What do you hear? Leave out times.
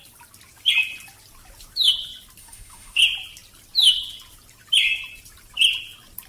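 Brazilian tanager calling.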